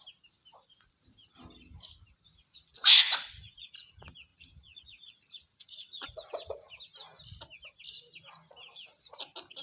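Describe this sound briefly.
Chickens clucking while feeding.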